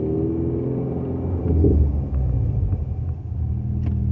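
A 2020 Subaru Crosstrek's flat-four, heard through a Nameless Executive axleback muffler from inside the cabin while driving. The engine note is light and rumbling, swells briefly about two seconds in, then settles into a low steady hum.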